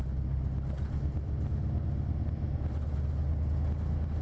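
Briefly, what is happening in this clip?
Diesel engine and road noise of a 1999 Isuzu Cubic KC-LV380N city bus heard from inside the cabin while under way: a steady low drone.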